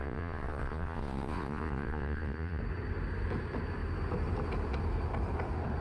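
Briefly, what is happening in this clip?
Diesel locomotive approaching through a rail yard, its engine rumbling steadily.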